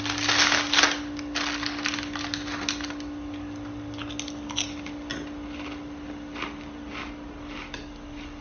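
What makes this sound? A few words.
paper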